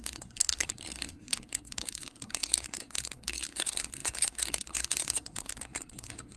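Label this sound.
plastic packet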